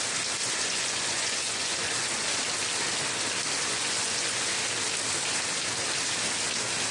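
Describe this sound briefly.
Heavy rain falling steadily onto waterlogged ground and standing water: a dense, even hiss of countless drops that does not let up.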